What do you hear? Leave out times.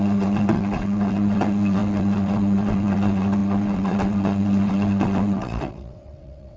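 Midea front-loading washing machine turning its drum during the rinse cycle.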